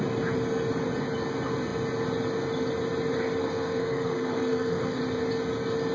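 Large Vantage heavy-duty engine lathe running under power, its drive motor and headstock gearing giving a steady hum with a constant whine.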